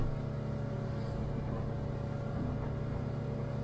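A boat's engine running steadily at cruising speed, an even drone with a brief thump right at the start.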